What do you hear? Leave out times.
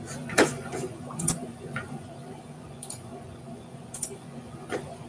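Light clicks and taps at a computer, about a dozen irregularly spaced.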